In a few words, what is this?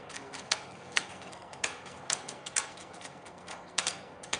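clicks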